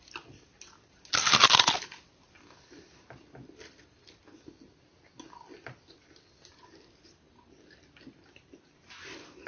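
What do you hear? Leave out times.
Close-miked eating.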